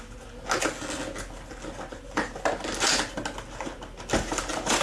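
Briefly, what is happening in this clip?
A cardboard trading-card mega box being opened by hand: scattered short clicks, taps and rustles of cardboard and card packs being handled.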